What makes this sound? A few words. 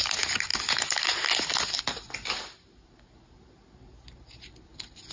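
paper handling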